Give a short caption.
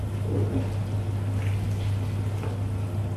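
Marinated chicken pieces frying gently in shallow oil on a low flame, with a soft bubbling.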